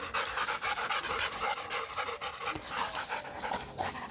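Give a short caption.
German shepherd–Labrador cross dogs panting rapidly close up.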